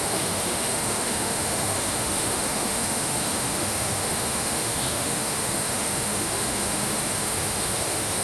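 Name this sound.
rain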